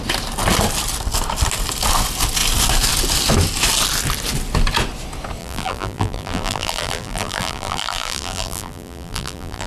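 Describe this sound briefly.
Cardboard trading-card hobby box being opened by hand: scattered tearing, paper and foil rustling and light cardboard clicks as the lid comes up and the wrapped packs are slid out. Faint and intermittent.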